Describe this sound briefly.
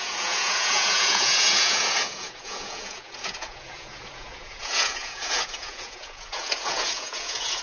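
Aluminium foil crinkling and rustling in several short bursts as it is peeled off a clay baking dish, after a longer, louder stretch of rustling noise early on.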